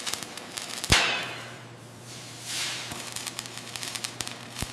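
Arc welding on steel: irregular crackling and spitting throughout. A sharp crack about a second in is followed by a fading hiss, and a softer hiss swells up again near the middle.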